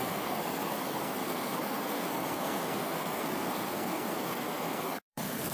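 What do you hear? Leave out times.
Heavy rain on the windshield of a moving car, heard from inside the cabin: a steady hiss of rain and wet road, with scattered raindrop taps in the later part.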